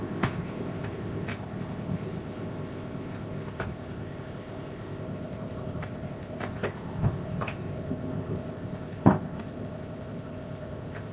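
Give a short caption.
Tape-applicator machine with a roller conveyor table running: a steady mechanical hum with a steady tone, with sharp clicks and clacks at irregular intervals as the applicator heads work and the box blanks move along the table.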